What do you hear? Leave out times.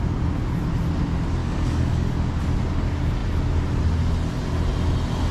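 Road traffic.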